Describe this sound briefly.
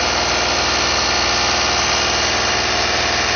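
Toyota 2GR-FE 3.5 L V6 engine idling steadily while air is bled from its cooling system.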